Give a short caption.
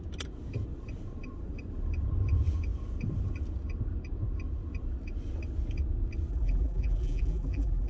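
Inside a car's cabin driving through a blizzard: a steady low rumble of engine and road.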